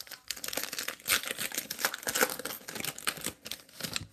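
Topps Heritage baseball card pack wrapper being torn open and crinkled by hand: a dense run of crackling and crinkling that stops just before the end.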